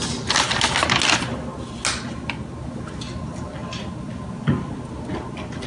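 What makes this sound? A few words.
paper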